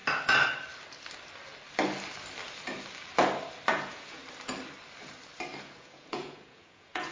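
Onions, tomatoes and cashews sizzling in a small steel kadai while a steel spatula stirs them, scraping and knocking against the pan roughly once a second. The first strokes ring briefly.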